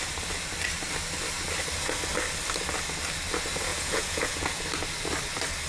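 Sliced mushrooms, onions and butter sizzling in a stainless steel sauté pan over a medium-high gas flame, a steady hiss dotted with irregular sharp pops and crackles.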